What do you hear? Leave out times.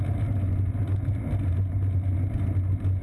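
Steady, loud low rumble of road vibration and wind picked up by a seat-post-mounted GoPro in its waterproof housing as the bicycle rolls along, with scattered small knocks from bumps in the path.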